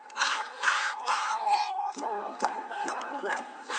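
A crowd of protesters shouting slogans together, mostly young women's voices, with rhythmic hand clapping in the second half.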